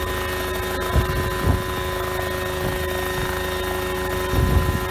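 Homemade coaxial helicopter hovering just off the ground, its engine and rotors running at a steady pitch. A few low gusts of wind buffet the microphone.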